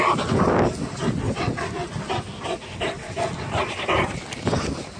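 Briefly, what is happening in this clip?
Large dogs panting close to the microphone during play.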